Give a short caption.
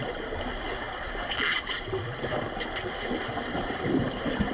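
Pool water heard underwater: a steady muffled churning and bubbling stirred up by finned swimmers, with a couple of brief sharp clicks.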